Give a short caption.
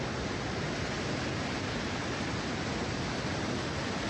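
Small waves breaking and washing up onto a sandy beach.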